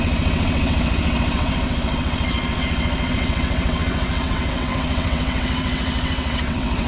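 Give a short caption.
Band sawmill resawing sengon (Albizia) planks: the band blade cutting through the soft wood over the steady drone of the machine's drive motor. The high cutting noise changes several times as planks enter and leave the blade.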